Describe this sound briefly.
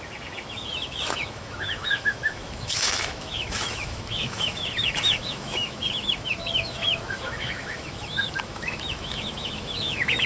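A pen of young quail and chickens chirping: rapid, short, high chirps throughout, with a few sharp knocks.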